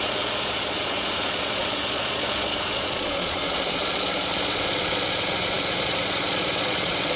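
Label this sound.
brushless motor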